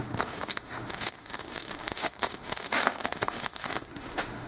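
Trading-card pack wrapper being torn open and crinkled while the cards are handled, an irregular run of rustles and crackles.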